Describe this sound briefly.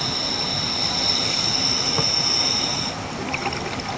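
Scuba breathing heard underwater: faint bubbling and trickling from regulator exhaust.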